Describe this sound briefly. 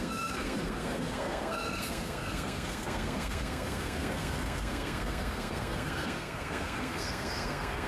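Freight cars rolling past in a steady rumble of wheels and rails.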